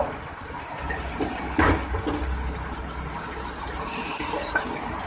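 Beef and vegetables in a thin black pepper sauce simmering and bubbling steadily in a frying pan, with one sharp knock of a metal ladle against the pan about one and a half seconds in.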